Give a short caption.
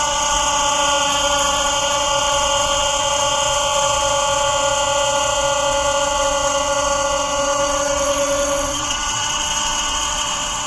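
Bosch router on a homebuilt CNC machine running a cheap quarter-inch bit through pine, cutting a slot 1/8 inch deep at a 500 mm/min feed.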